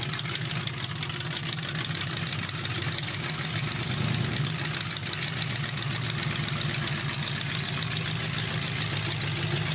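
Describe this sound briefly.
Austin-bodied gasser hot rod's engine idling loudly and steadily, with a few small rises in revs.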